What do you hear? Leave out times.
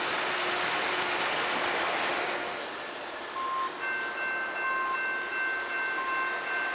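Railway tie-gang track-maintenance machines rolling past one after another, their engines and steel wheels loud as each goes by close.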